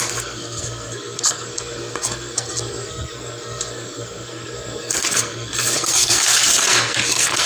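Kitchen handling sounds as biscuits are laid into a dish: a few light clicks, then a louder stretch of crackling and rustling in the last few seconds, over a steady low hum.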